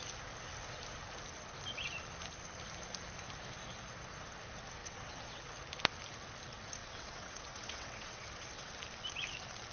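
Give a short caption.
A homemade mini water pump, a small toy DC motor driving a syringe-barrel pump, running steadily while its thin jet of water sprays out of the hose with a steady hiss.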